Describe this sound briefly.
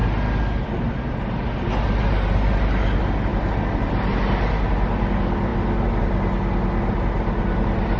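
Lorry engine running with steady rumble and road noise, heard from inside the truck's cab as it drives through a yard.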